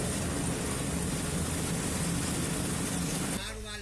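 Loud, steady outdoor background noise with a low hum underneath, cutting off abruptly about three and a half seconds in.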